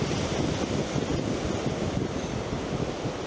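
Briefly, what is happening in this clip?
Ocean surf breaking and washing on a beach, with wind buffeting the microphone in a steady low rumble.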